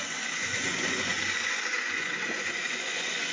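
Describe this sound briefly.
Bachmann Spectrum HO-scale 0-6-0 model steam locomotive running along the track, its small electric motor and gears giving a steady whir with a faint hiss.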